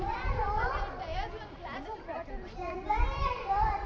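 A young child speaking into a handheld microphone in a high voice, with a low rumble under it.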